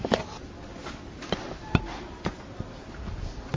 Sounds made with a detergent bottle. Some knocking and gurgle sounds.